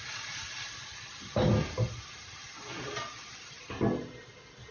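Chopped onions frying in oil in a pot, a soft sizzle, with sharp knocks of the metal pot and its glass lid about one and a half seconds in and again near the end. The sizzle drops away about four seconds in as the lid goes on.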